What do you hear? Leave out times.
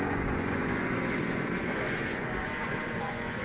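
Radio-controlled model airplane flying around the field with a steady buzzing drone.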